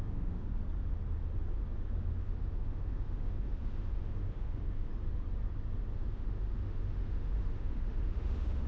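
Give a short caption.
In-car driving noise from a Smart fortwo cabrio with its roof open, moving through city traffic: a steady low rumble of road, wind and engine noise.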